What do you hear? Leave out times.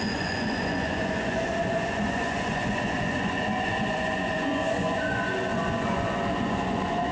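JR West 225 series electric train accelerating away from the platform.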